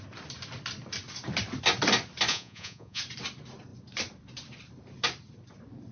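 Irregular light clicks and knocks: a cluster of them between about a half and two and a half seconds in, then single, well-spaced ones, one of the sharpest near the end.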